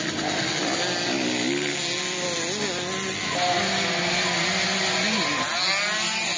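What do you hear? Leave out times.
Dirt-bike engines revving and backing off as the bikes ride over the jumps of a grasstrack course. Their pitch rises and falls again and again, with more than one engine heard at once.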